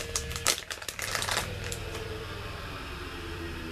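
Clear plastic bag of wax melts crinkling and clicking in the hands for about the first second and a half, then quieter.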